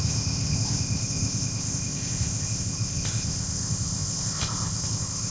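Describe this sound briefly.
Steady high-pitched drone of an insect chorus, over a low background rumble, with a few short clicks and rustles.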